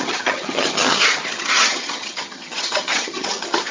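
Snack wrapper crinkling and rustling as it is handled and opened, in short irregular crackles.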